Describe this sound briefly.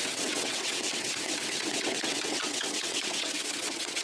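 Melamine foam pad (Magic Eraser) scrubbing a wet, foamy vinyl boat seat cover back and forth.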